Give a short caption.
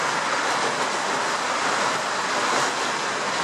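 Steady rushing of wind and sea past the open deck of a moving cruise ship, with no distinct engine note or other events.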